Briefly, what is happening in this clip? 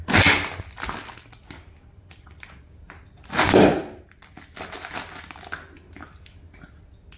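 Sealed plastic packets of Arnott's Bluey pizza-flavoured crackers crinkling and crunching as they are trodden on under clear jelly sandals.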